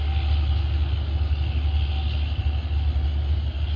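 Passenger train running away down the line: a steady low rumble with a hiss from its wheels on the rails.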